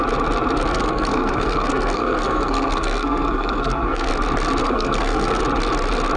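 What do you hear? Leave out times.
Steady, even wind and traffic noise picked up by a bicycle-mounted camera riding along a busy road, with no distinct events.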